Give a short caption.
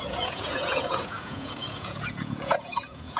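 Water splashing and sloshing in a shallow rocky stream as a small 1/12-scale RC crawler wades through it, with scattered sharp clicks and knocks.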